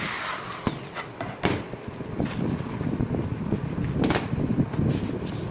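Electric hand drill whirring briefly at the start, then laminated wooden boards being handled and set down on a worktable, with several sharp knocks about a half, one and a half and four seconds in, over a steady low rumble.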